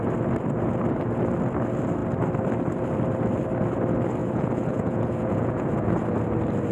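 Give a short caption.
Motorcycle engine running at a steady pitch while riding, under a constant rush of wind noise on the microphone.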